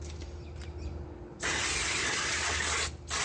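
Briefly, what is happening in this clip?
Garden hose spray nozzle jetting water onto the plastic front grille of a window air conditioner and the concrete around it, rinsing off cleaner. The rush of spray is squeezed on and off in long spells with short pauses between.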